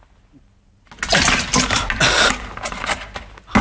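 Clattering and rattling of containers being handled at an open refrigerator, starting about a second in, with a sharp knock just before the end.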